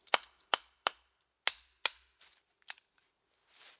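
Large camp knife chopping into a stick of firewood: six sharp, dry strikes in quick succession, the last one lighter, followed by a soft rustle.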